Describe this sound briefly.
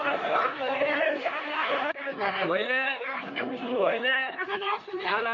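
Crowd chatter: many people talking over one another at once, a dense, unbroken babble of voices.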